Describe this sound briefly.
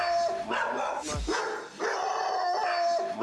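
A Doberman and a small white dog barking over and over, several barks drawn out into howls. They are alarm barks at visitors arriving on their territory.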